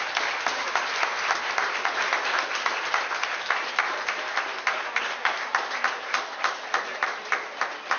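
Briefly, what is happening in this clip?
An audience applauding.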